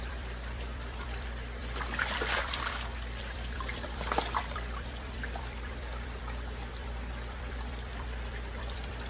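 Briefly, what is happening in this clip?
Water trickling in a koi holding tub over a steady low hum.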